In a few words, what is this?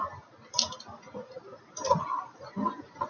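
computer mouse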